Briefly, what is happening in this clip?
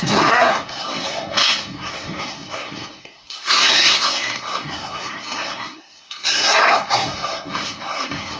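A metal spoon stirring thick porridge in an aluminium pot, scraping the bottom and sides.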